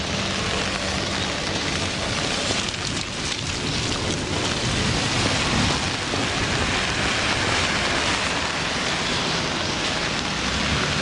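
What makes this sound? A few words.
rain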